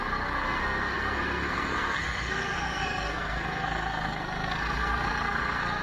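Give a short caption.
Racing go-kart's motor running at speed, its pitch dropping into each corner and climbing again on the straights, several times over.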